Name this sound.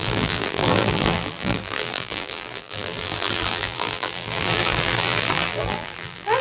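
packaging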